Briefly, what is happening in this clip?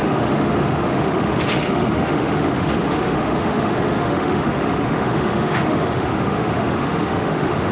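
Cabin running noise of a 373-series electric express train at speed: a steady rumble of wheels on rail, heard from inside the car.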